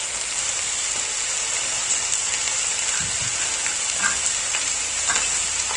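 Dandelion greens sizzling steadily in hot oil in a frying pan, with a few light knife taps on a wooden cutting board as leaves are chopped. The sound cuts off suddenly near the end.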